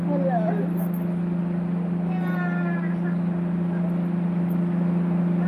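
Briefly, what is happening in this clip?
A steady low hum, with faint voices heard now and then over it.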